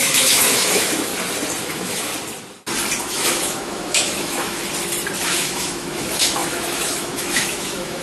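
Water pouring out of a bucket in a steady rush for about three seconds, cut off abruptly. Then standing rainwater being scooped off a tiled floor into a plastic bucket, with a few sharp splashes.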